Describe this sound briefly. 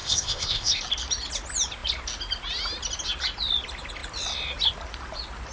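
Domestic canary singing long runs of rapid, high trills and chirps in three stretches.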